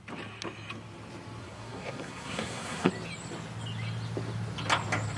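Caterpillar diesel engine in a Freightliner truck idling with a steady low hum, with a few sharp clicks, loudest about two and a half and four and a half seconds in.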